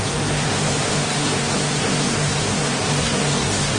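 Steady electrical hum with an even hiss over it: the background noise of the recording or sound system, with no other event.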